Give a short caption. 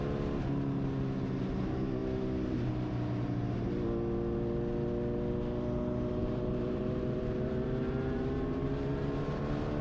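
Sportbike engine pulling away and accelerating through the gears. The revs climb steadily and fall back at each of several upshifts.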